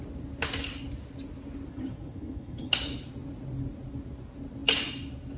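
Three short, sharp scraping clicks about two seconds apart, with faint ticks between them: small camera parts and screws being handled and worked loose during a teardown.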